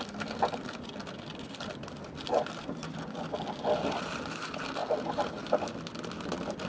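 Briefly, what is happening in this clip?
Wrapping paper rustling and crinkling as hands fold and crease it around a canvas painting, with a few sharper, louder rustles along the way.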